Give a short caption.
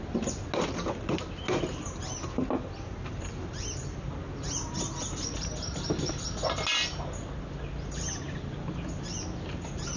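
Metal tongs clinking and knocking against a wire grill rack and a plastic bowl as marinated pork ribs are lifted out and laid on the grill, in scattered sharp clicks. Birds chirp faintly in the background.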